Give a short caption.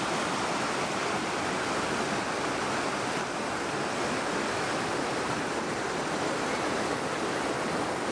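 River water rushing steadily over rapids, the river running high with the extra flow from a reservoir release.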